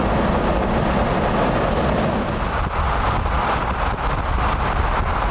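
Steady road and wind noise of a vehicle driving at highway speed: a constant rumble with a rushing hiss over it.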